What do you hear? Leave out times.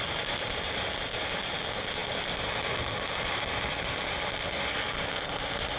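Stick welding arc running steadily as a hard-facing electrode lays a bead on steel plate: an even sizzle that doesn't snap hard, with the welder on its 7018 setting and the arc set very soft.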